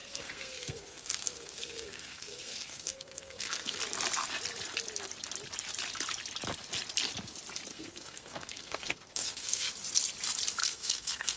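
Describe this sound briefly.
Water from a garden hose pouring and trickling onto stone paving and plants, a steady splashing hiss.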